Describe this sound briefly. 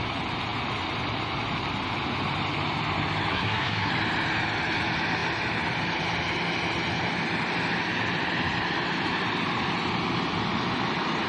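Tracked fire-fighting smoke-exhaust robot running steadily, its engine and blower making a loud continuous mechanical noise, with a hiss that slowly sweeps down and back up in pitch.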